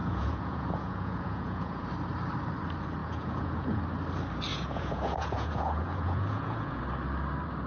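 Car engine idling close by, a steady low rumble that fades about six and a half seconds in. A single sharp click just after five seconds is the loudest sound.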